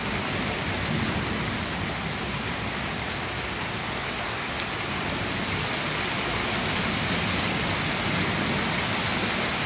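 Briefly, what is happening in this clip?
Heavy thunderstorm rain pouring down steadily.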